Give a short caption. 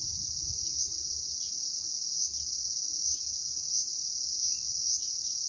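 Summer cicadas buzzing in a steady, shrill, unbroken drone.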